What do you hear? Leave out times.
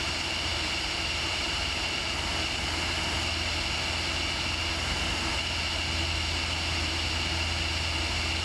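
Steady motor and propeller noise of the aircraft carrying the camera, heard close up, with a high-pitched whine above a low hum and no change in pitch or level.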